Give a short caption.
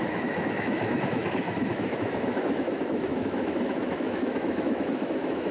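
Narrow-gauge steam train running: Rhaetian Railway G 4/5 steam locomotive working ahead and the carriages rolling over the rails, heard from an open carriage window.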